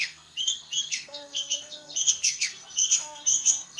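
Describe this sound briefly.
Young sooty-headed bulbul (kutilang), a fledgling about a month old, giving a run of short, high chirps and squeaky notes over and over: the unformed calls of a young bird just learning to sing.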